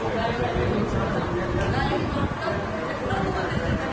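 Speech only: a woman talking steadily in Malayalam.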